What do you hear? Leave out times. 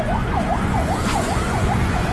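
Dense road traffic rumbling past.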